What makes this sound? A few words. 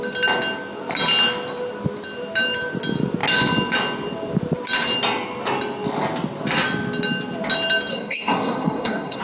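toy bell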